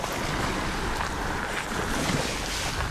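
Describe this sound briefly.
Wind buffeting the microphone over small waves lapping at a sandy shoreline, with brief splashes now and then.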